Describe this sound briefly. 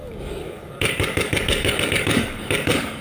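Rapid paintball fire.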